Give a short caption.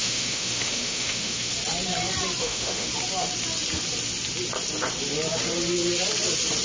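Pork, garlic, onions and fresh shrimp paste (bagoong alamang) sizzling in a hot pan as a metal spatula stirs them, with a couple of sharp taps of the spatula against the pan.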